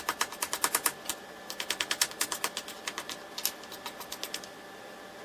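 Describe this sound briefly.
Hand-held sanding block rubbed quickly back and forth over a small wooden toy-car part, a rapid run of scratching strokes.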